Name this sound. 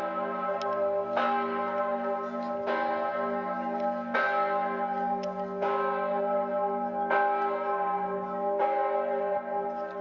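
church bell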